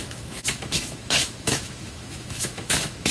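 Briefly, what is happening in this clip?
A deck of angel oracle cards being shuffled by hand.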